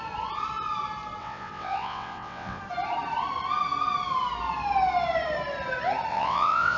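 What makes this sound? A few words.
fire truck siren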